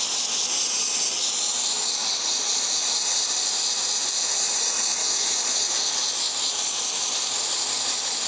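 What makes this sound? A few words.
Lego engine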